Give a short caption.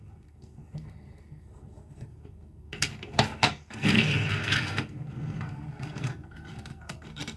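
Toy trains and their pieces clicking and clattering as they are handled, in irregular bursts of rattling with short pauses between.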